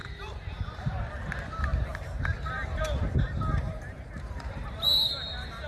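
Several voices call out across an open football field during a drill, with a low thump about three seconds in. Near the end a coach's whistle gives one short, shrill blast.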